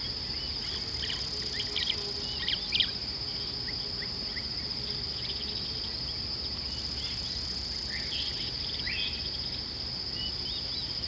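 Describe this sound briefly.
Steady high-pitched drone of insects, with short bird chirps scattered throughout.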